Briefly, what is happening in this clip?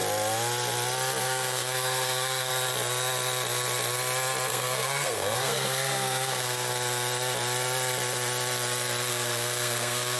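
Chinese-made two-stroke chainsaw running at high revs while cutting mahogany wood.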